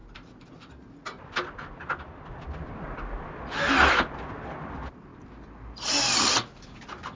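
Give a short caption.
Cordless drill-driver driving screws into steel drywall framing and hangers, in about a dozen short bursts with pauses between.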